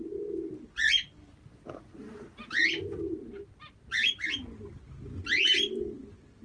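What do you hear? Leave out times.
Aviary birds calling.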